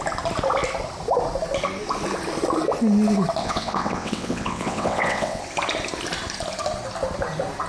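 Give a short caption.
Swimming pool water lapping and trickling, an irregular wash of small splashes with scattered sharp clicks and drips.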